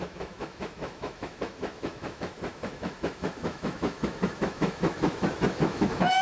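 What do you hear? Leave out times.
GWR 5101-class Large Prairie tank engine No. 4160 working a passenger train, its exhaust beating in a steady rhythm that grows louder as it comes up and passes.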